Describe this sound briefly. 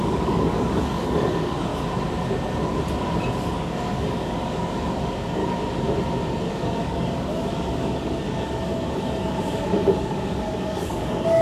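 Inside a Kawasaki C151 metro train running between stations: a steady rumble of wheels on track with faint whining tones.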